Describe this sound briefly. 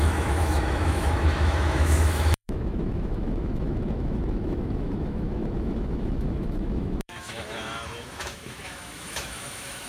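Airliner cabin noise.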